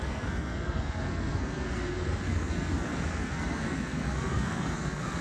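Road traffic on a busy street: cars passing in a steady wash of noise with a heavy low rumble, picked up on a handheld phone microphone.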